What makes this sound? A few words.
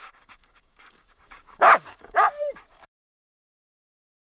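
dog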